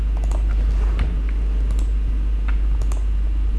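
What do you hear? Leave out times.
Sparse, light clicks of a computer mouse and keyboard at irregular intervals, over a steady low hum.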